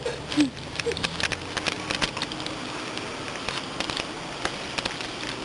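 Loud crackling rustle with many scattered clicks, close to the microphone.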